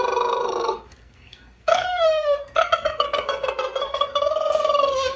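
A woman's voice holding long, wordless, warbling notes, two of them: the first trails off about half a second in, the second starts about one and a half seconds in with a downward swoop and wavers until near the end.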